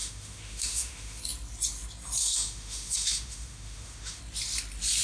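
Handling noise from an opened laptop being picked up and turned over: a string of short clicks and light scrapes, with a louder knock a little after five seconds as it is set down.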